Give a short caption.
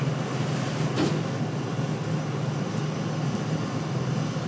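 Steady low mechanical hum of a truck running the hydraulic drive of a Keith walking-floor trailer.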